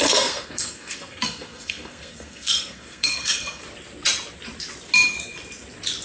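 Noodles slurped, then metal chopsticks clicking and tapping against ceramic bowls: a string of sharp clicks, one of them ringing briefly.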